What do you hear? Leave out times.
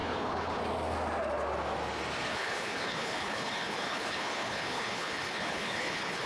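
High-speed trains passing at speed.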